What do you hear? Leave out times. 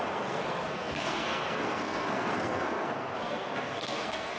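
Skateboard wheels rolling over pump-track ramp rollers with a steady rumble, broken by a few sharp knocks of the board.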